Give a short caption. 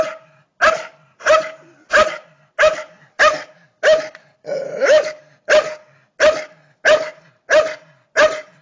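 Staffordshire bull terrier barking at a blue-tongue lizard it has found.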